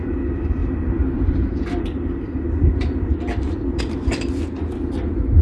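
Light metallic clinks and knocks over a steady low hum. They are scattered and come more often from about one and a half seconds in, as metal parts shift while the engine is let down slowly on a jack.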